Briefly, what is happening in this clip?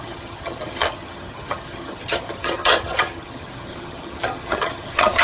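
Irregular light clicks and taps of the third brake light and license plate bracket parts being handled.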